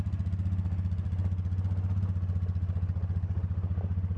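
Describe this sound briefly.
Polaris four-wheeler (ATV) engine idling steadily, just after starting.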